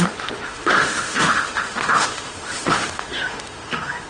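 Footsteps on dry straw and dirt: a handful of irregular steps.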